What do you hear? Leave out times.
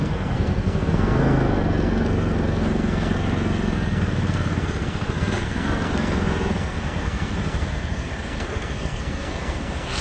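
Motor vehicle engine running under way over a rough road.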